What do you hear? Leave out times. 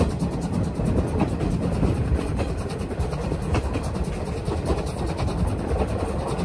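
SL Mooka passenger coach running at speed, a steady rumble of wheels on rails heard at an open coach window.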